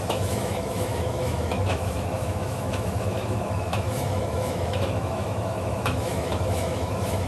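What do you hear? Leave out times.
Minced beef sizzling and frying in a wok while a metal ladle stirs it, scraping and clanking against the pan, over a steady low rumble.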